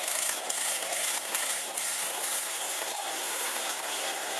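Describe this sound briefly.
Loud, steady rushing noise of a fire scene in the rain, with fire-engine motors, spraying water and crowd voices blended together.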